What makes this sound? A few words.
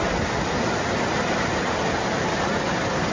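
river wave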